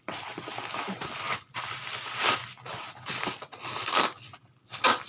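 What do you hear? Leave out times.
Plastic parcel wrapping and packing tape being torn and crumpled by hand: irregular crinkling broken by many sharp rips.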